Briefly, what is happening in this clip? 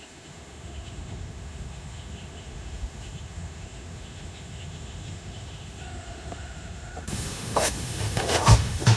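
Food sizzling in a frying pan over a wood fire, with a spoon stirring and scraping in sharp clicks.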